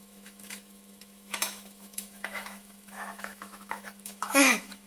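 Metal cutlery scraping and clicking against a plastic plate as a fried egg is cut up, over a steady low hum. About four and a half seconds in, a brief loud sound falls in pitch.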